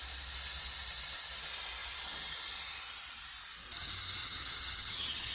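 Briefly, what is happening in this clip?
Oxygen-fed gas torch hissing steadily as it heats an aluminium car air-conditioning condenser for brazing with filler rod. The hiss eases off.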